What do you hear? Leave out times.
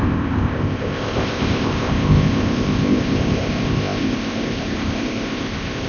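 Low rumble of city traffic.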